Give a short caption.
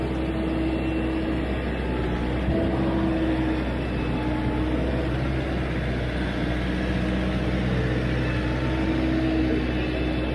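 Branson 5220 tractor's diesel engine running steadily under work.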